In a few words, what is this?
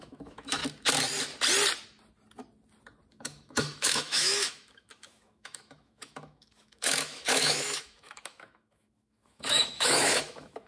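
impact driver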